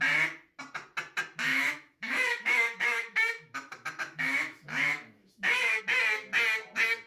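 Handmade Mass Hen duck call blown in a feeding sequence: a run of quick chuckles about a second in, then a string of drawn-out hen quacks. The call imitates ducks contentedly feeding and hanging in a group.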